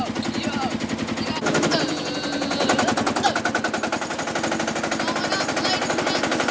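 Small tractor's engine running, a rapid, even train of sharp firing pulses; it gets louder about one and a half seconds in and again near the end.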